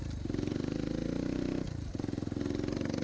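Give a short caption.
A MiniRocket Motors 150cc pit bike's engine running under the rider, rising and falling in pitch as the throttle is worked.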